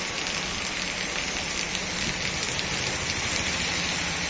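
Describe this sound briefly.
Heavy rain pouring steadily onto a waterlogged road.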